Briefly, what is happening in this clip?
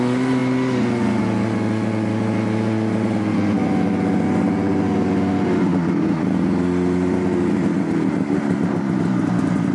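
Snowmobile engine running under way, heard from aboard, its pitch rising and falling with the throttle and dipping sharply a few times as it eases off and picks up again.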